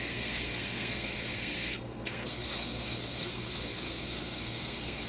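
Airbrush spraying touch-up paint: a steady air-and-paint hiss that stops briefly about two seconds in as the trigger is let off, then starts again a little stronger.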